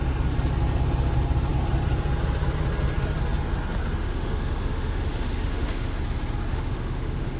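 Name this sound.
truck engine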